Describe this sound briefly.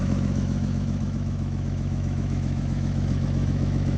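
A 1949 Chevrolet 3600 pickup's 216 cubic-inch Thriftmaster inline six idling steadily, louder and softer in slow swells.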